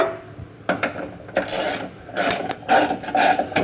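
Ratchet wrench clicking in several short, uneven bursts as a flange nut is run down onto a trailer hitch carriage bolt.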